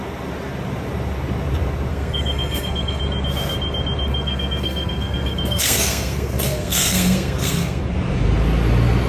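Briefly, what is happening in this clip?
MCI commuter coach bus pulling away from a stop.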